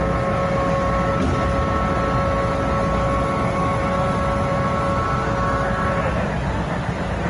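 Sound-equipped HO scale model of steam locomotive 475 blowing its whistle in one long, steady blast of about six seconds. A sharp knock comes about one and a half seconds in.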